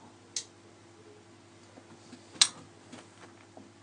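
Two sharp clicks about two seconds apart, the second one louder, followed by a few faint light ticks in an otherwise quiet room.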